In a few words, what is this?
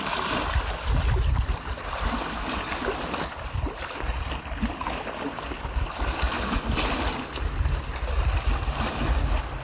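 waves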